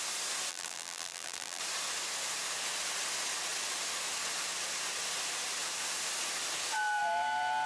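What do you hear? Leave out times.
BR A1 Pacific steam locomotive 60163 Tornado and its train.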